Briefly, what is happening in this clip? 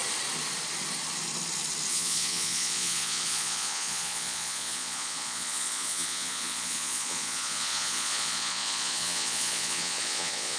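Several Power Trains battery-powered toy trains running on plastic track.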